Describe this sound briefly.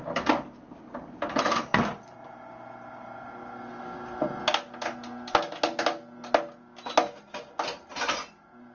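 PPD-2G hard drive destroyer with autoloader running a destroy cycle: a series of sharp mechanical clanks and knocks as the drive is fed in and destroyed.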